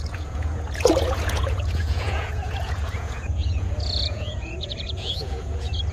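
Small birds chirping in the background, with a short splash of river water about half a second in as someone shifts while standing in the water. A steady low rumble runs underneath.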